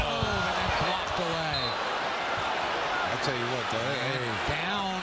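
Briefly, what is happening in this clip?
Arena crowd noise during live basketball play.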